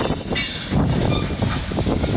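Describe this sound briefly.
Freight train's covered hopper and tank cars rolling slowly past: a steady rumble of steel wheels on the rails, clicking over the rail joints, with a few brief high metallic wheel squeals.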